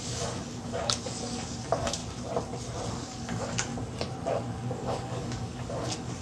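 Wooden spatula scraping and knocking against a non-stick frying pan as eggs are stirred and scrambled in tomato paste, in irregular strokes about one or two a second. A steady low hum runs underneath.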